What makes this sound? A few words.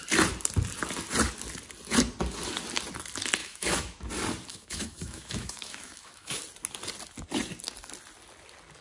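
slime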